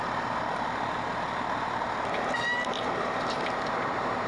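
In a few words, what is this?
condenser fan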